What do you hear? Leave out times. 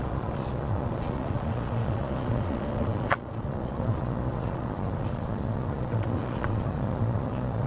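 Steady low background hum of an outdoor yard.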